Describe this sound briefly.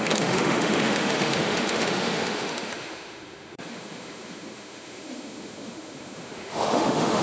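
Ocean surf washing on the shore.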